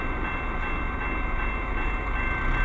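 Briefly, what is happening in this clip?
Railroad grade-crossing bell ringing steadily while the crossing signals are active, over the low rumble of a heavy diesel truck's engine running.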